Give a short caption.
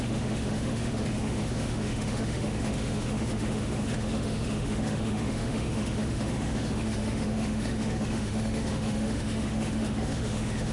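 Stock car V8 engine idling steadily, heard from inside the cockpit of the stationary car.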